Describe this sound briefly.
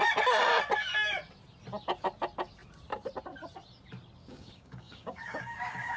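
Gamefowl roosters crowing over and over, with clucks between.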